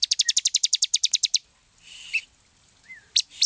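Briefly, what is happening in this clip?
Bar-winged prinia (ciblek) singing vigorously.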